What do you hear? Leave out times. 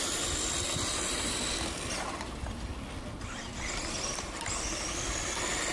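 Subotech BG1518 1/12-scale RC truck's brushed electric motor whining as it speeds up and slows, with rolling noise from the tyres on asphalt.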